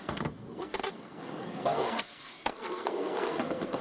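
Skateboard wheels rolling on pavement, broken by several sharp clacks of the board striking the ground from pops and landings, the sharpest a little past the middle.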